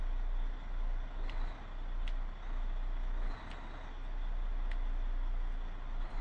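Motor yacht's twin diesel engines idling with a steady low rumble while the transmissions are briefly bumped into gear to check that they engage properly. A few light clicks come from the shift levers being moved.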